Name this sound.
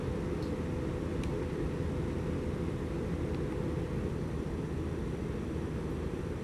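drone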